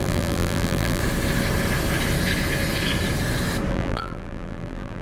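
Aerosol carburetor cleaner spraying into a metal carburetor float bowl in one steady hiss, which cuts off suddenly about three and a half seconds in.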